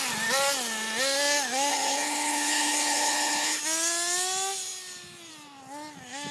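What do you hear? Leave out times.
RC buggy's RD Logics .21 two-stroke nitro engine running hard as the car is driven, its high whine rising and falling again and again with throttle and passes.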